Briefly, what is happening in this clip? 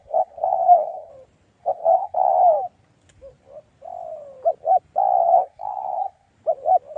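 Spotted dove (tekukur) cooing over and over.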